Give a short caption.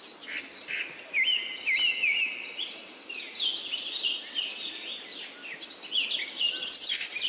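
Birdsong: several birds chirping and trilling over one another, with quick falling trills and a high buzzy note that comes and goes, over a faint steady hiss.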